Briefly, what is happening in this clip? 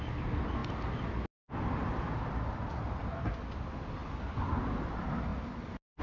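Hot oil sizzling and crackling in a large pilaf kazan, a steady rain-like hiss over a low rumble, broken by three brief dropouts.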